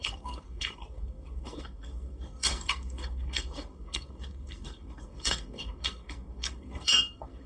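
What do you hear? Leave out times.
Eating with a metal spoon: chewing on a mouthful of kimchi stew and rice, with scattered short clinks and scrapes of the spoon in the bowls.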